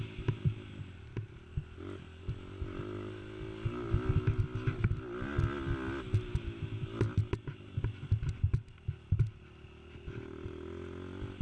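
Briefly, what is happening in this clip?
Youth ATV engine running hard on a rough trail, its revs rising and falling with the throttle, with frequent knocks and rattles from the bumpy ground.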